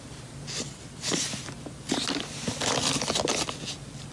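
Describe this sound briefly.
Small clear plastic parts bags crinkling and rustling in irregular short bursts as a hand picks through them inside a cardboard box.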